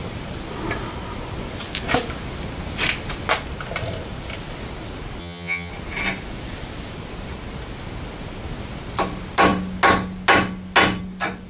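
A hammer tapping a metal punch held up in a hole against an aluminium plate, to mark a screw-hole position. After a few light handling clicks, about six sharp, ringing strikes come near the end, roughly two a second.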